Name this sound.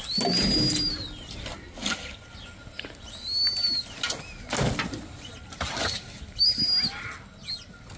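shovel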